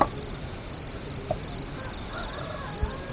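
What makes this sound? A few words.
insect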